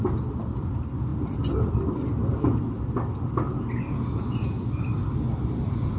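Soft, irregular clicks of a stray cat chewing its food at a dish, over a low steady background rumble. A few faint high chirps come about three and a half to four and a half seconds in.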